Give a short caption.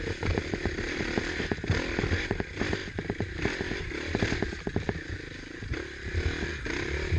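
KTM 450 XC-F single-cylinder four-stroke dirt bike engine working hard up a rocky climb, revving up and dropping off with the throttle, with rocks clattering and knocking under the bike.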